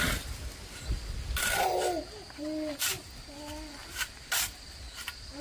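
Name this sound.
shovel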